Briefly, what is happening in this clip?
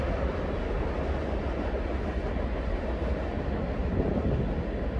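Passenger cars of a Kansas City Southern office car special rolling across a steel girder viaduct.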